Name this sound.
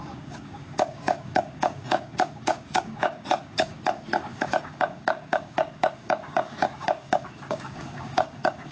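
cleaver chopping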